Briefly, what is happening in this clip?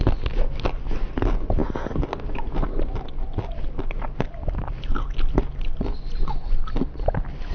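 Close-miked biting and chewing of crunchy frozen food.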